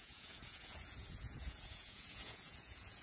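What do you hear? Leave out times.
Airless paint spray gun with a 310 fine-finish tip, fed by a Graco Ultra Max II 490 electric sprayer, hissing steadily as it sprays paint in long passes.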